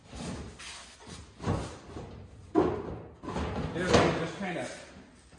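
A loose sheet-metal replacement quarter panel for a 1969 Mustang fastback being pushed and knocked against the car body as it is offered up for fitment, giving several bangs and rattles.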